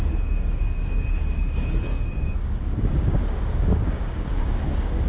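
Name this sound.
ferry engine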